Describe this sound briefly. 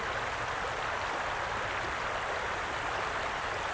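Shallow river flowing over a stony bed: a continuous, even rush and ripple of water.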